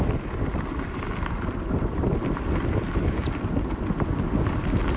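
Wind buffeting the microphone while riding along a gravel trail, a steady low rumble with scattered small ticks from the tyres on the gravel.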